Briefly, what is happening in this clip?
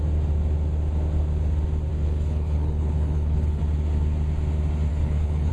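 Cessna 172's piston engine and propeller running steadily, heard from inside the cabin in flight as a constant low drone.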